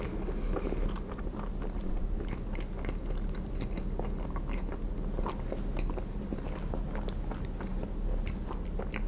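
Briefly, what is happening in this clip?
Close-miked mouth chewing a soft marshmallow with the lips closed: a run of small, wet, sticky clicks and smacks.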